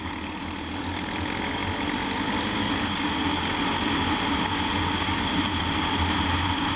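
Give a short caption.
Motorcycle engine running at a steady cruise, heard from the bike's handlebars.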